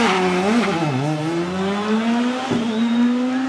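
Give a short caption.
Rally cars at full pace on a tarmac stage, heard in a string of short passes: engines revving hard, climbing in pitch through the gears and dropping away on lift-off and downshifts into corners.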